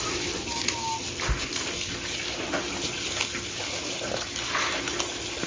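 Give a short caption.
Goat grazing long grass close by: irregular crisp tearing and crunching as it bites off and chews the stems.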